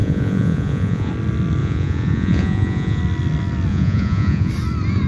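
Several flat-track race motorcycles running around the track over a steady low rumble, their engine notes rising and falling as they rev and ease off.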